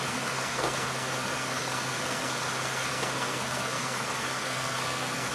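Car engine idling steadily, a constant low hum under an even hiss.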